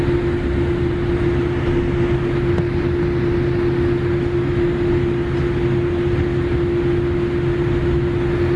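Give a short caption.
Airliner cabin noise while taxiing after landing: jet engines at idle and the cabin air system giving a steady hum and rumble, with one constant droning tone throughout.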